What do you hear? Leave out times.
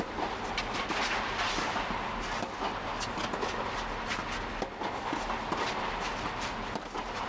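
Tennis rackets striking balls in a rally, with the balls bouncing on the court.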